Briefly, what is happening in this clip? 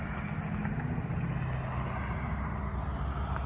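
Low hum of a distant motor vehicle.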